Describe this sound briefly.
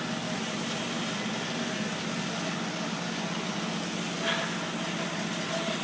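Truck-mounted hydroseeder's engine running steadily, driving the pump that blows soil slurry through a spray gun, with a steady hiss over the engine hum.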